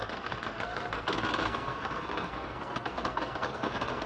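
Fireworks going off in a dense, continuous barrage of rapid cracks and pops.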